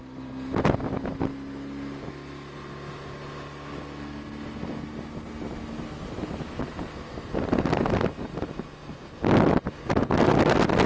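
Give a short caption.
BMW touring motorcycle's engine running at steady road speed, a low hum under wind buffeting on the helmet-camera microphone.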